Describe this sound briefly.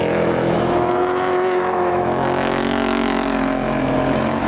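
Engines of a field of race trucks running hard around a short oval track, their pitch rising and falling over and over as they lap.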